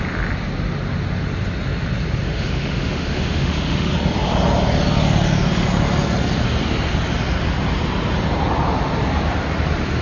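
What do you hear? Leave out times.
Road traffic.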